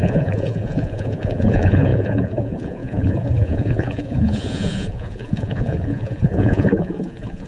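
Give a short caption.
Underwater scuba breathing.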